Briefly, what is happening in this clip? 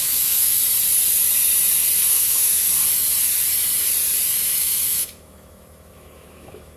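Airbrush spraying paint.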